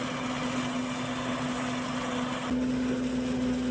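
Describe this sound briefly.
Claas Jaguar 950 forage harvester chopping maize, its engine and chopper running steadily under load, with the Fendt tractor pulling the trailer alongside. A steady hum holds throughout, and the overall sound shifts abruptly a few times.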